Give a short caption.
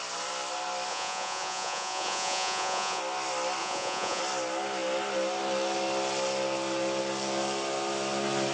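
Pickup truck engines at full throttle pulling a sled down a dirt track. The first engine holds high revs under load.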